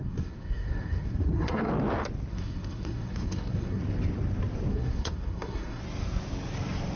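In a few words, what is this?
small engine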